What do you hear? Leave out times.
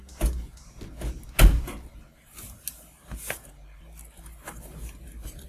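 Plastic wire-harness connectors being unplugged and handled inside a DLP rear-projection TV chassis: a scattered series of clicks and knocks.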